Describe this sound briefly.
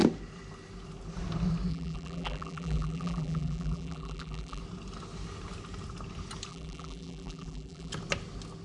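La Pavoni Europiccola lever espresso machine during a shot pull.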